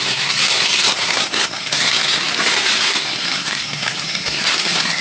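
Pot of water boiling on a gas camp stove, bubbling and crackling steadily as bean sprouts are tipped in from their bag.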